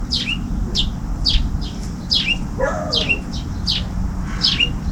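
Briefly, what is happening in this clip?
Chickens calling.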